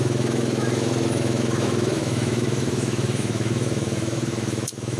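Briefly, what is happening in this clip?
An engine runs steadily out of sight with a low, evenly pulsing hum.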